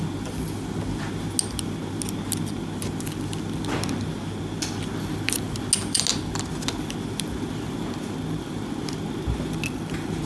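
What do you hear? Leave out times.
Light metal clinks and clacks of a steel padlock.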